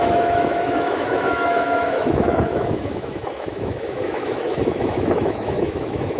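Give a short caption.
Passenger train running, its wheels clicking over rail joints.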